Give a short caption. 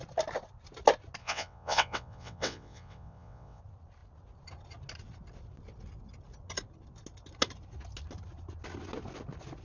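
Camping gear being handled and packed: rustling of fabric and stuff sacks.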